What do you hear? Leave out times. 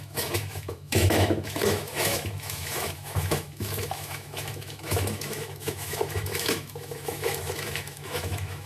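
Cardboard parcel being unwrapped by hand: packing tape peeled and torn off, cardboard flaps and wrapping crinkling and rustling in irregular bursts, with a low steady hum underneath.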